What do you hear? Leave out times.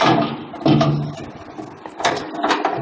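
Irregular clicks and knocks of computer hardware being handled inside a desktop PC case, metal and plastic parts bumping.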